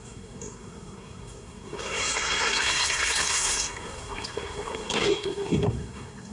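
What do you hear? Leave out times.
A pot of rice and vegetables for pulao at a rolling boil.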